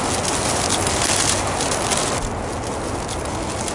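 Many thatching ants crawling over the dry pine-needle thatch of their mound, a dense, fine crackling rustle that drops to a quieter level about two and a half seconds in.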